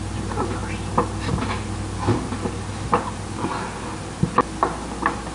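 Light, scattered metal clicks and knocks as a car power seat's steel track frame and motor assembly are handled and fitted back together, with one sharper clank near the end.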